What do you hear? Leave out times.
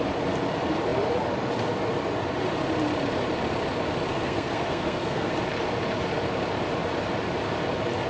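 Cabin noise inside a 2017 MCI J4500 coach on the move: its Detroit Diesel DD13 engine and tyre noise run steadily.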